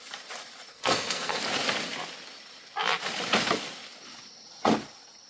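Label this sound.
chopping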